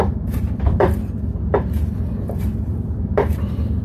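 Chef's knife chopping cilantro on a cutting board: about six irregularly spaced knocks of the blade hitting the board, the one about a second in the loudest.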